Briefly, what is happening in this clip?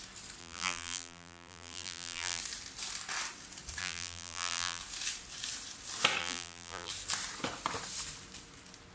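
Plastic stretch wrap and bubble wrap crinkling and rustling as it is cut with scissors and pulled off an electric scooter, in irregular crackles, a few louder than the rest.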